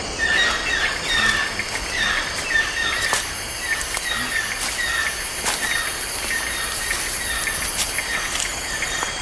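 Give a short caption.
Tropical forest ambience: insects calling steadily.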